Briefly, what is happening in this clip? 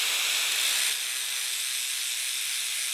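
Angle grinder running steadily, its disc grinding the edge of a metal bar sawn from a machine vise. Under the motor's steady whine.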